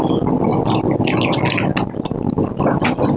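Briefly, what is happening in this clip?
A person chewing a mouthful of rice and cabbage omelette close to the microphone, with many short wet mouth clicks and smacks.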